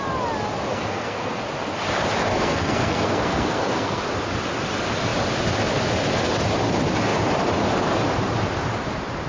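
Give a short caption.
Sea waves breaking and washing up a sand-and-shingle beach in rolling surges.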